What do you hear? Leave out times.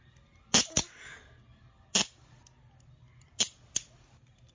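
Hinged handcuffs being snapped and worked by hand: about eight sharp clicks of the cuff's ratchet and bow, spaced irregularly, some in quick pairs.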